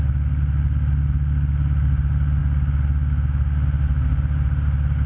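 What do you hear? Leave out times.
Aeronca light airplane's piston engine and propeller running steadily in flight, a loud, unchanging drone.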